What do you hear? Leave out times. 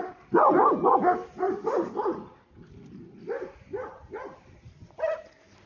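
Dog barking in play.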